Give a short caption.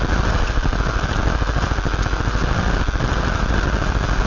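Steady low background noise with a constant hum, picked up by the recording microphone in the pause between spoken instructions.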